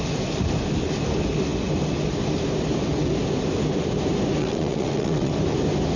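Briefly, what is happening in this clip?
R142 subway car in motion, heard from inside.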